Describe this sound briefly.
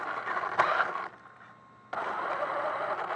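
Kyosho Inferno VE 1/8-scale electric RC buggy driving over grass and wood-chip mulch: its electric motor whines, rising and falling with the throttle, over the scrape and rattle of tyres and chassis.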